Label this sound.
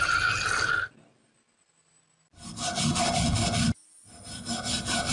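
scrubbing brush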